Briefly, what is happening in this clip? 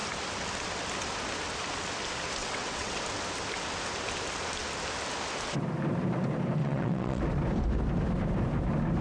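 Steady hiss of heavy rain falling on a car.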